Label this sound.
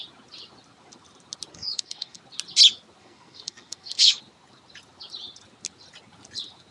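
sparrow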